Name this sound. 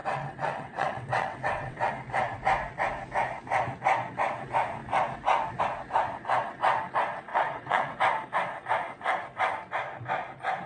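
steam locomotive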